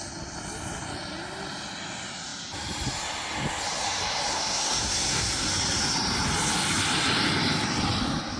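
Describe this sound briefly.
RC model aircraft flying, a thin high whine gliding up and down in pitch.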